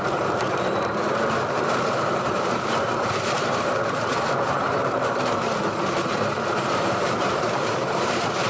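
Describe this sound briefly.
Heavy rain pattering on a moving car's windscreen and roof, heard from inside the cabin over steady engine and road noise.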